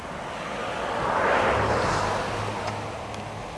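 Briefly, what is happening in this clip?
A vehicle passing on the street.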